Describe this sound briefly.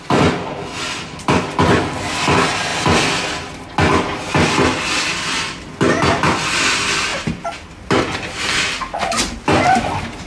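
Cockapoo puppies yapping and yipping, many short, sharp yaps in quick, irregular succession.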